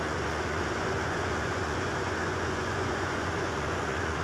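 A boat's engine running with a steady drone, under an even rush of water and wind.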